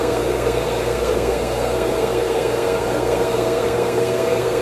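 Laser Stars star-and-cloud projector running, giving off a steady mechanical hum and whir from its small motor.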